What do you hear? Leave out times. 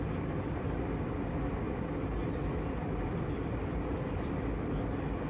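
Steady roar of an Airbus A320 in flight as heard inside the cabin: engine and airflow noise, even and unbroken throughout.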